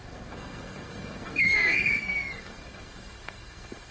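A single whistle-like tone about a second long, starting sharply about one and a half seconds in and falling slightly in pitch.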